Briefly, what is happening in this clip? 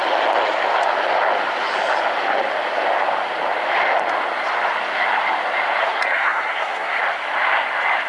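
Puma military helicopter making a low pass, with a steady, loud noise of turbines and rotor.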